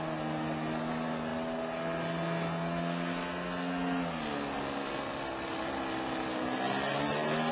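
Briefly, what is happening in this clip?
Engine and propeller of a radio-controlled Seagull Decathlon model airplane in flight, running with a steady pitched drone.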